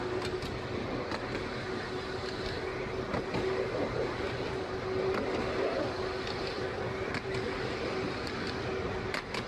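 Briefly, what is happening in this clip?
Narrow-gauge electric tramcar running on the line, heard from aboard: a steady whine with running noise and occasional clicks from the wheels on the track.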